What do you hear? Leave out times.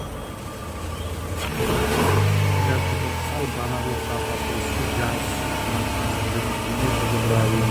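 Daewoo Nexia 1.6 16-valve E-TEC four-cylinder engine running with the bonnet open, a steady low engine note throughout.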